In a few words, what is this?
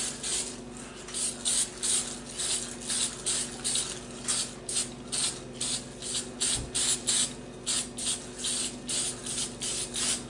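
spray paint can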